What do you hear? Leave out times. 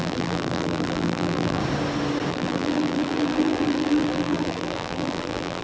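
CRH high-speed electric train moving slowly alongside the platform: a steady rolling rumble with a low hum that comes and goes.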